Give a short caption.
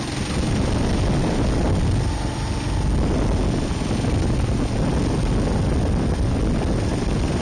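Kawasaki KLR650's single-cylinder four-stroke engine running as the bike is ridden.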